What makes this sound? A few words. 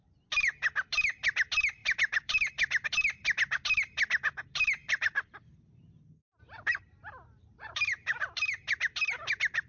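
francolin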